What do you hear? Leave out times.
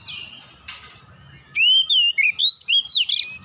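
Oriental magpie-robin singing without pause.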